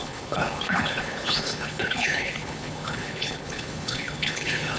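Tea dripping in small irregular drops from a lifted glass tea infuser into a mug of tea, faint throughout, with a couple of louder drops about a second in.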